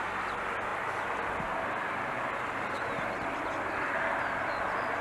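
AgustaWestland AW149 helicopter running steadily on the ground, its twin turboshaft engines and main rotor turning, giving an even rushing noise with a faint low hum beneath.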